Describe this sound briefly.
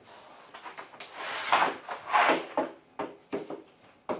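Drop-and-lock laminate planks being taken apart and laid back in place by hand: wooden knocks and scraping as boards are handled and slid over a dimpled plastic underlayment, in irregular bursts.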